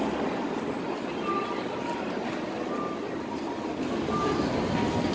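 Street noise of a crowd walking across a busy city crossing, with traffic running underneath. A pedestrian crossing's audible walk signal beeps through it in two-note pairs, high then low, repeating about every second and a half.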